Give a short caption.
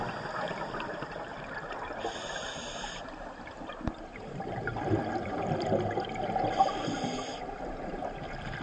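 A scuba diver breathing through a regulator underwater.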